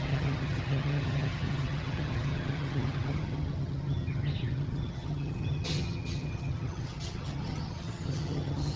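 A vehicle running with a steady low rumble, with a couple of brief high tones around the middle.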